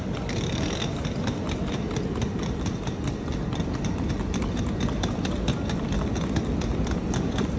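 Train station platform ambience under a large roofed shed: a steady low rumble with a constant run of footsteps and small clicks.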